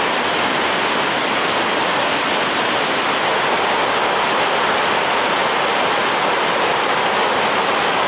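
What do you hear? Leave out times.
Steady rushing of a whitewater mountain river, an even noise with no distinct events.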